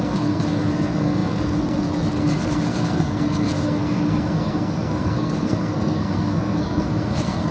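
Steady outdoor background rumble and hiss with a faint steady hum underneath, unchanging throughout.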